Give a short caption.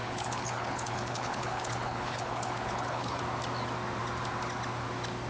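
Hummingbirds at a feeder giving short, high chip calls.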